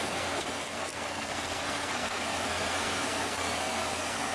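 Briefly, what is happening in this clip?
Chevrolet Impala's 3500 V6 idling steadily with the air conditioning running: a low even hum under a loud, steady rushing noise.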